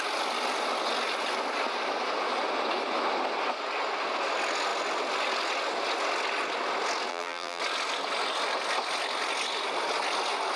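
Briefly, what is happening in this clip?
Alco RS-8 diesel locomotive hauling a train, heard from an open coach window: a steady rush of engine, wheels and wind.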